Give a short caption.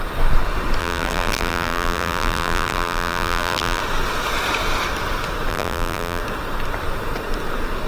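Steady rush of wind and moving water, with a few scattered small clicks.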